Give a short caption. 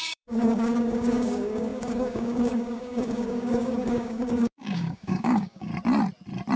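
Calves bawling.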